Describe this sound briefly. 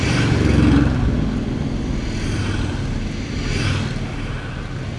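A steady stream of cruiser and touring motorcycles riding past one after another.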